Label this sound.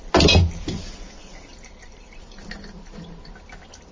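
ratchet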